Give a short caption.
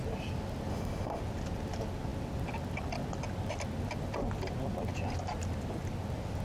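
Scattered light clicks and knocks of fishing tackle being handled aboard a small boat, over a low steady rumble of wind and water.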